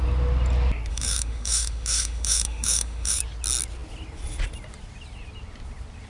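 A low rumble for about a second, then a mechanical ratchet clicking in eight short, evenly spaced bursts, about three a second, dying away after about four seconds.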